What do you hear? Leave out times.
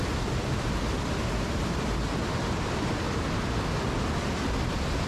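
Waterfall rushing: a steady, loud, unbroken rush of falling white water over rocks.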